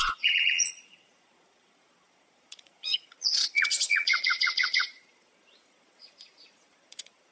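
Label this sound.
songbird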